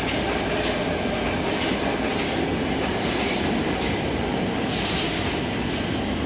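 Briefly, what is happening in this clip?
Stockholm metro train running on the rails.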